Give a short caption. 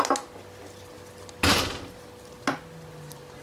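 Kitchen bowls being handled as kneaded bread dough is moved from a stand mixer's metal bowl into a large glass bowl: a few sharp knocks and clinks.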